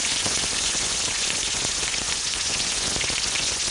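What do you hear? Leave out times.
Pork belly sizzling on a cast-iron cauldron-lid griddle: a steady, dense sizzle with many fine pops of spitting fat.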